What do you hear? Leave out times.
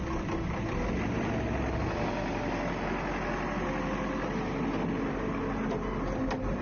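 JCB backhoe loader's diesel engine running steadily as the backhoe bucket digs into the earth, with scattered knocks and scrapes.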